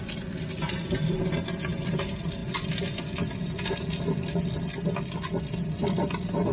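Fire crackling inside a closed barbecue grill, with irregular sharp pops and snaps over a steady low hum.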